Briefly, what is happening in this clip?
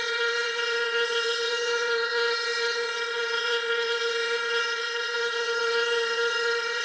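ACA Banshee outdoor warning siren sounding a loud, steady tone during a siren test.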